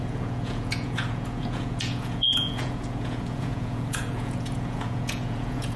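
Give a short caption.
Close-up mouth sounds of eating: chewing, small wet clicks and lip smacks as corn on the cob and shrimp are bitten and chewed, over a steady low hum.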